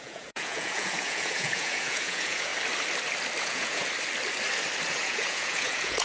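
Shallow creek water running steadily over rocks, with a sharp knock about six seconds in.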